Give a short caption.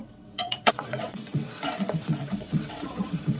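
A metal spoon scrapes and clinks against a frying pan as pieces of liver are lifted out of the hot oil.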